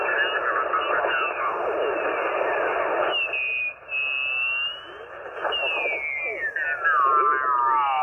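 Icom IC-706MKII transceiver's speaker as the VFO dial is turned down through the 40-metre band in lower sideband. Off-tune single-sideband voices and carrier whistles slide in pitch over band noise. A whistle rises about halfway through, and near the end another falls steadily in pitch as the dial sweeps past it.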